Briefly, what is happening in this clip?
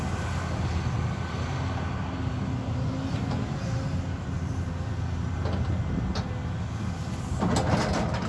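Caterpillar 320D2 hydraulic excavator's diesel engine running steadily while it digs and clears ground, with a handful of sharp clanks from the bucket and boom as it works.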